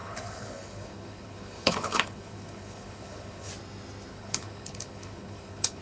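Light metal clicks and taps from the parts of a Cold Steel Ti-Lite folding knife being handled and fitted back together as it is reassembled after oiling. A quick cluster of clicks comes about one and a half seconds in, then single clicks follow every second or so.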